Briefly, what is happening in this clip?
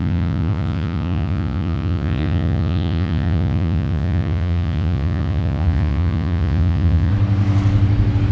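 An engine running steadily at low revs with an even, unchanging drone.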